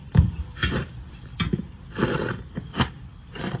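Manual tire changer's steel bar being worked around a tire bead on a rusty wheel: a sharp knock about half a second in, then several more clanks and a rough scraping, creaking stretch about two seconds in.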